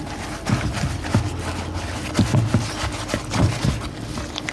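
A few soft, irregular knocks and handling sounds as a sheet of yufka pastry is dipped into a bowl of egg-and-water mixture and lifted out, over a faint steady hum.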